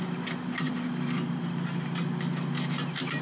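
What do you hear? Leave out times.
Light metallic clicks and taps as small parts of a trailer's electric drum brake, the spring and magnet arm at the backing plate, are handled and fitted.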